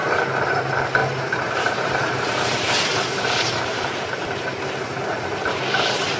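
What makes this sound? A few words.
skis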